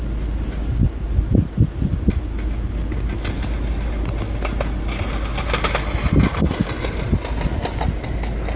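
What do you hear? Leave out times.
Car engine running, heard as a steady low rumble from inside the cabin.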